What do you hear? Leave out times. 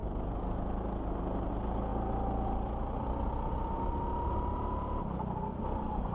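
Go-kart engine running at speed, heard from the driver's seat. Its pitch climbs and falls back several times as the kart accelerates down the straights and slows into the corners.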